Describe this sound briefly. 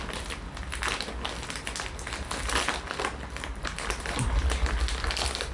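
Plastic packaging crinkling and crackling as it is handled, without a break.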